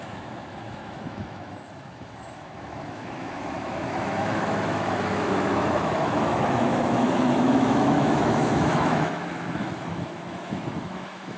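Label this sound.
fire truck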